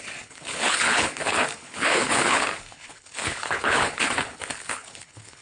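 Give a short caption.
Plastic-wrapped foam packing being handled and pulled apart, crinkling and rustling in several bursts.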